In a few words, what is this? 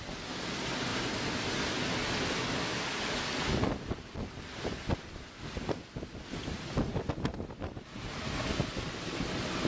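wind and waves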